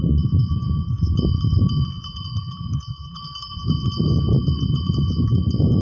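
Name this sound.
animal bells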